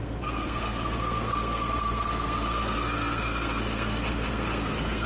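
Woodworking spindle moulder running and cutting a curved timber, a steady high whine over a low hum, the whine starting about half a second in.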